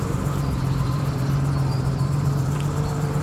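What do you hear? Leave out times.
Dodge M37 military truck's flathead straight-six engine running at low speed as the truck crawls over a rutted track.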